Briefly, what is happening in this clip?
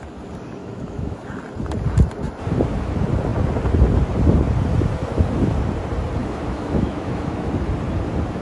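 Wind buffeting the phone's microphone in gusts over the rushing water of tidal river rapids running high.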